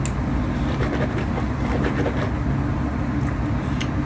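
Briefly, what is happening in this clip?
Steady low hum of room background noise, with a few faint clicks as a water bottle is handled.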